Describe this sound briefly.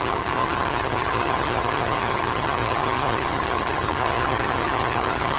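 Scania LBS141's 14-litre V8 diesel idling steadily: an even, deep throb with a steady high whine over it.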